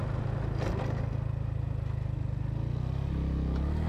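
Motorcycle engine running while riding on a loose sand track, with a sharp knock about a second in. Near the end the engine revs up and its pitch rises.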